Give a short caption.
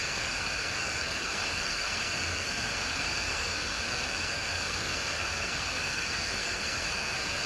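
Tumalo Creek spilling over a small waterfall and rapids: a steady, unbroken rush of water.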